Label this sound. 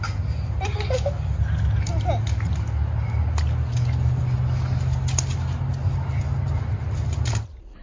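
children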